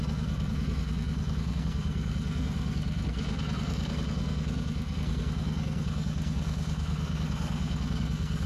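An engine or motor running steadily, with an even, fast low pulse that does not change.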